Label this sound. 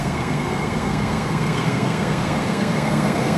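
light rail train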